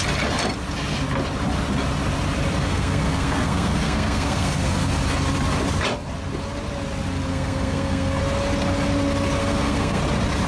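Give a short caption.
Komatsu PC350 excavator's diesel engine running steadily under working load as the machine digs and loads.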